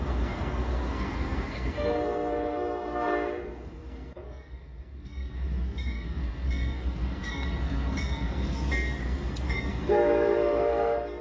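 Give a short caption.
Amtrak passenger locomotives' air horns sounding chords several times.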